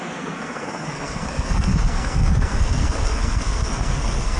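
Small brook rushing over rocks in a steady wash, with low gusts of wind buffeting the microphone for a second or so about two seconds in.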